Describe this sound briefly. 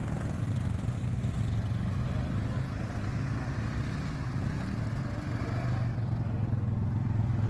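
Honda 4x4 ATV engine running steadily with a low, pulsing hum as the quad drives up out of shallow water onto sand.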